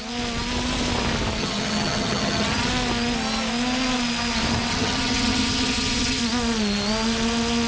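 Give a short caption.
Quadcopter drone's electric motors and propellers running with a steady pitched hum, picked up by its onboard camera.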